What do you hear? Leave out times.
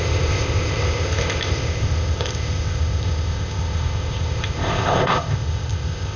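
Chopsticks and utensils clinking against a grill pan over a steady low hum.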